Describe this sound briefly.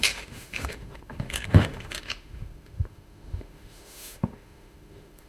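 Handling noise from a Predom Łucznik wz.70 spring-piston air pistol and its case: scattered light clicks, knocks and rustling as the pistol is picked up and turned in the hand.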